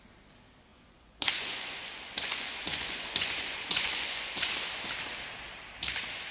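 Hand-pelota rally: the leather ball is struck bare-handed and cracks against the frontón's walls and floor. About eight sharp smacks come at uneven intervals starting about a second in, each ringing out in the hall's long echo.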